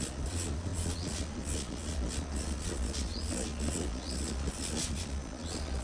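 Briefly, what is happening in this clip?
Coloured pencil scratching across sketchbook paper in many short, quick strokes, over a steady low hum.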